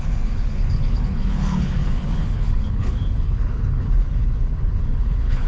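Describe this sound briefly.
Road vehicle on the move: a steady, loud rumble of engine and road noise.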